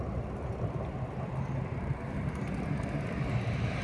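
Steady low rumble of motor traffic on a road.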